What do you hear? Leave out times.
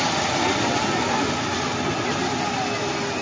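Eurocopter AS365 Dauphin twin-turbine helicopter winding down on the ground after shutdown. The rotor and engine rush fades steadily while a thin high turbine whine falls slowly in pitch.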